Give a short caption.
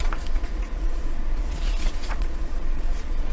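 Paper booklet being handled and its pages turned: scattered soft papery rustles and flicks, over a steady low hum.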